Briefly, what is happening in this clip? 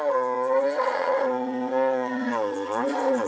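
A cow mooing.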